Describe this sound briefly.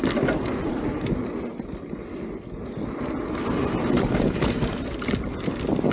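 Mountain bike riding down a dirt flow trail: tyres rolling over dirt with frequent clicks and clatters from the bike's frame and chain, and wind rumbling on the microphone.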